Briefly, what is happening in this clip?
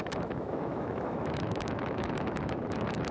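Wind rushing and buffeting over the microphone of a phone riding on a moving motor scooter, with the vehicle's running noise underneath.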